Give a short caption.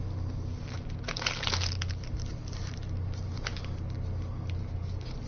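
Trading cards being handled and flipped through by hand: soft rustling and a few light clicks.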